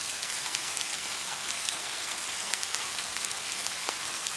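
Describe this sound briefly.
Steady rain falling on a garden pond: an even hiss of drops hitting the water.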